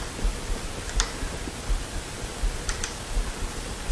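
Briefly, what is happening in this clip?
Scattered light clicks and taps from small metal shift-linkage parts being handled and fitted together.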